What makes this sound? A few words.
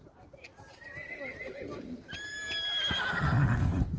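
horse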